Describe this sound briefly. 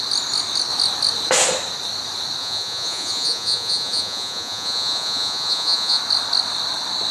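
Background insects chirping in a steady high chorus.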